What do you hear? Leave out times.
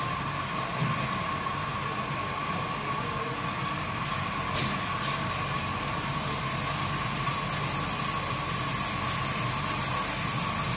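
Keg washing machine running through a test cycle.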